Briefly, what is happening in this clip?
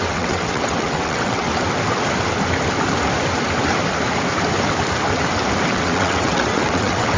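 Fast river water running over rocks and small rapids: a steady rush.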